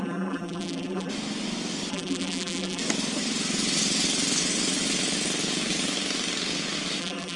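Steady outdoor background noise: a low droning hum under a high hiss that swells for a couple of seconds around the middle, with a faint click.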